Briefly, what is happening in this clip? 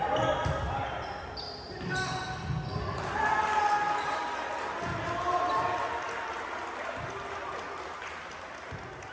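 A volleyball rally in a gym: the ball is struck a few times with sharp smacks that echo in the hall, while players shout and call out loudly.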